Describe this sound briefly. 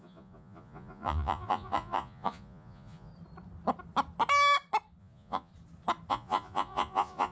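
Backyard chickens clucking.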